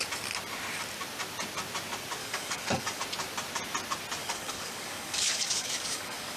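Fan brush dabbing acrylic paint onto a stretched canvas: a run of faint, quick taps, with one sharper knock about three seconds in and a short hiss about five and a half seconds in.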